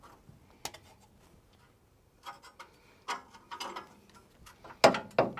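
Irregular light metal clicks and clinks as the lower coil-spring retainer on a Land Rover Defender's axle is worked loose by hand, a few scattered at first and louder knocks near the end.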